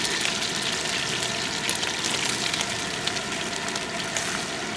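Floured chicken breasts sizzling and crackling in hot grapeseed oil and butter in a frying pan, a steady frying sizzle.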